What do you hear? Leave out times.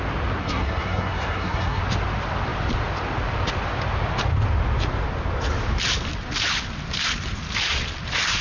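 Steady rush of river rapids over rocks, with scattered sharp clicks and taps.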